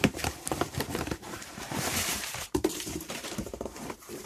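Hands handling a bubble-wrapped package in a cardboard box: plastic bubble wrap crinkling and rustling, with a few sharper clicks and knocks.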